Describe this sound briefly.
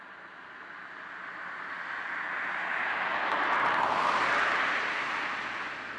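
A vehicle passing by.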